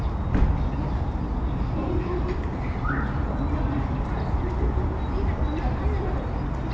The palace of students, Dnipro, Ukraine - The palace of students - Outdoors [Dnipro]